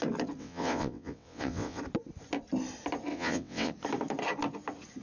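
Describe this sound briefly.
Irregular knocks, clicks and rattles of metal parts being handled inside a Jeep Liberty door as a new door check is worked into place through the door's opening.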